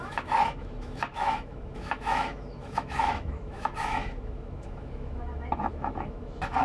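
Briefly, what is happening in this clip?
Chef's knife cutting green bell pepper on a wooden cutting board.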